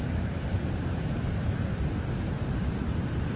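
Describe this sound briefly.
Heavy surf of a rough sea breaking continuously, a steady dense roar, mixed with wind rumbling on the microphone.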